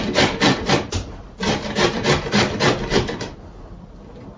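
A carrot being grated on a metal box grater: rasping strokes about four a second, with a short pause just over a second in. The strokes stop about three and a half seconds in.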